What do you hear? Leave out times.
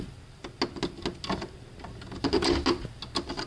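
Small plastic Schleich rider figure tapped and clattered along a plastic toy stable floor by hand.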